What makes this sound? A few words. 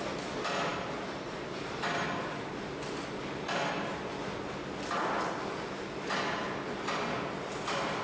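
hammer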